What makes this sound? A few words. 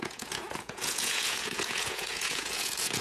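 cellophane wrap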